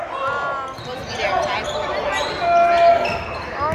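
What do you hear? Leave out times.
Basketball dribbled on a hardwood gym floor, over many overlapping crowd voices and shouts.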